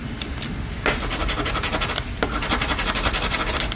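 A coin scratching the coating off a scratch-off lottery ticket's caller's card, in rapid short scraping strokes that start with a click about a second in.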